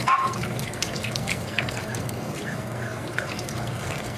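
Kitchen faucet water running and trickling into a stainless steel sink and over a wet puppy being bathed, with small drips and splashes.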